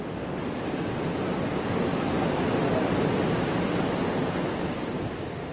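Ocean surf breaking and washing up a sandy beach: a wash of noise that swells to a peak about halfway through and then eases off.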